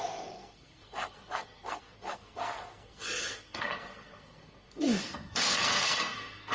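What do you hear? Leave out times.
A 500 lb barbell deadlifted for reps.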